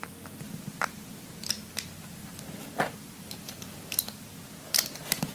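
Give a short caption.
A dozen or so faint, irregular clicks and small knocks of a Beyblade spinning top's metal and plastic parts being fitted and twisted together by hand.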